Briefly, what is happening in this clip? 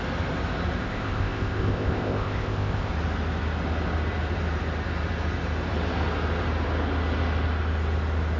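A long-handled brush scrubbing a soaked, soapy silk carpet, with water and foam sloshing and rubber boots stepping on the wet surface, over a steady low machine hum.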